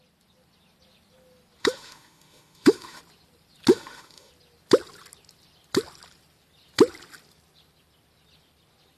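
Catfish clonk (kwok) struck into the water six times, about once a second: each stroke a sharp smack followed by a deep hollow plop that falls in pitch. This is the clonking call used to draw wels catfish up to the bait.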